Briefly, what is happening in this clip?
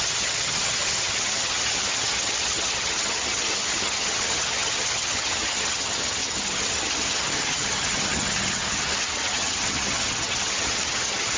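Heavy downpour of rain falling on leaves and ground, a steady, dense hiss.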